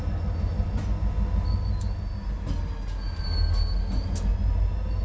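Freight train rolling past: hopper cars and a Union Pacific diesel locomotive coupled mid-train, with a steady low rumble and a few sharp clanks. A thin, high wheel squeal rises from about three seconds in and stops near four and a half seconds.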